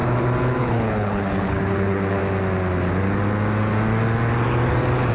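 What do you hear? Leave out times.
Polini Thor 250 single-cylinder two-stroke paramotor engine running in flight, over a steady rush of wind.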